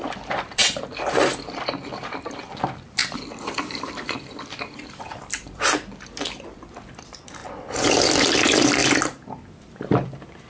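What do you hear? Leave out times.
Loud slurps of cold buckwheat noodles, about five of them.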